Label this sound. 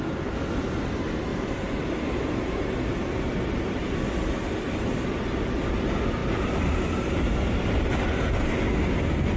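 subway train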